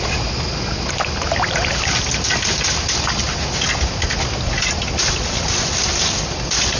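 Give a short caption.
Water trickling steadily.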